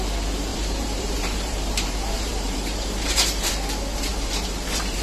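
Steady background hiss and hum with a few small, sharp clicks and taps, the loudest a cluster about three seconds in: a table knife clicking against a plastic butter dish and bowl as butter is cut into small pieces and dropped into the batter.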